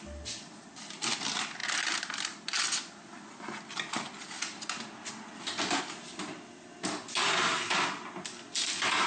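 Baking tray and oven rack clattering as a tray of bread rolls is slid into an oven: a run of sharp metal clicks, knocks and scrapes, loudest about seven seconds in and again about eight and a half seconds in.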